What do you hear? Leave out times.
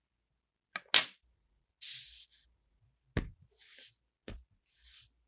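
Metal meat tenderizer pressing and tapping into kinetic sand.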